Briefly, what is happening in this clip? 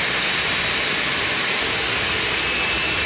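Jet airliner engines at takeoff: a steady loud rush with high whines rising slowly in pitch.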